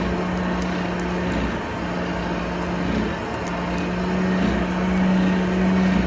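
Coal forge fire burning under forced air: a steady rushing noise with a low, steady electric-motor hum underneath.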